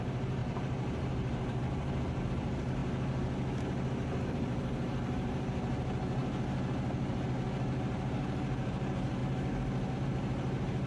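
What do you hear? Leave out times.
Semi-truck's diesel engine running steadily while climbing a mountain grade, heard inside the cab as an even, low drone.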